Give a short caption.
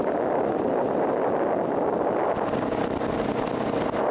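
Steady wind rush blasting across an action camera's microphone on a Yamaha V Star 1100 at freeway speed, with the bike's air-cooled V-twin engine faintly showing through now and then.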